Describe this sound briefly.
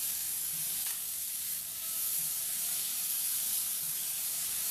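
Food sizzling on a teppanyaki steel griddle, with metal spatulas scraping across the hot plate and striking it in many sharp clicks.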